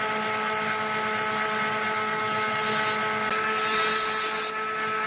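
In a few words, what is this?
jointer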